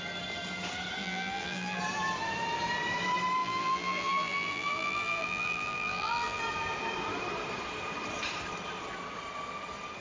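Škoda 16Ev electric multiple unit's traction drive whining as the train moves along the platform: several tones rise together in pitch over the first six seconds or so, then hold steady.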